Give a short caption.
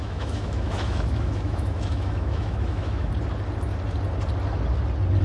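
An old Cadillac hearse's engine running with a steady low rumble.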